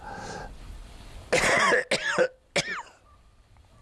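A man coughing and clearing his throat: a breath in, then one loud harsh cough about one and a half seconds in, followed by two short ones.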